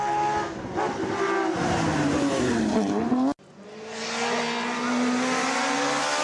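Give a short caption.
Rally cars driving flat out on a tarmac stage: engines revving high, with pitch rising through the gears and dropping as each car brakes and passes.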